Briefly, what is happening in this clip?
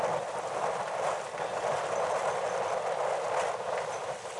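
Steady rush of wind on the microphone and water noise aboard a moving boat, unbroken and even throughout.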